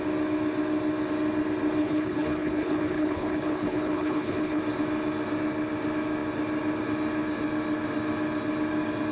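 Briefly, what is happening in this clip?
Behringer HBP360A automatic bandsaw running.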